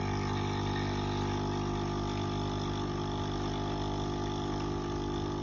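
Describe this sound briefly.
HiBREW 19-bar capsule coffee machine brewing: its pump hums steadily over the hiss of liquid running into the cup.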